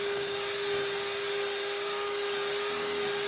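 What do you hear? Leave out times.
Electric hand mixer running at a steady speed, one constant whine, its beaters whipping cream cheese frosting in a glass bowl.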